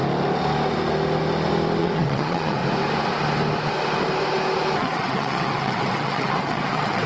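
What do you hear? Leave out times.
Small motor scooter with a sidecar running along a road. Its engine note steps up and down a few times as the throttle changes, over steady road noise.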